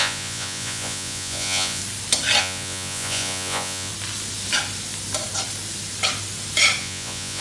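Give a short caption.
Chopped pork, mushrooms, corn and carrots sizzling in a metal frying pan while a spatula stirs them, scraping and clacking against the pan in about a dozen irregular strokes over a steady frying hiss.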